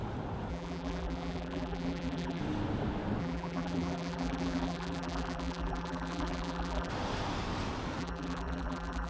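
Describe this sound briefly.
Steady city street traffic: cars and other vehicles passing with continuous road and tyre noise.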